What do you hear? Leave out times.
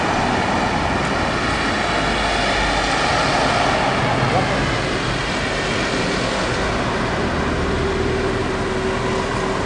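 Suzuki GSX1300R Hayabusa's inline-four engine running steadily through a WR'S aftermarket exhaust.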